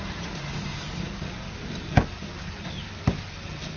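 Wooden rolling pin knocking against a wooden board three times, about a second apart, while a large round of dough is rolled out.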